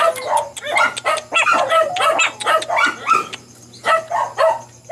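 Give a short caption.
Puppies yipping and barking in short, quick calls, again and again with brief pauses, over a steady low hum.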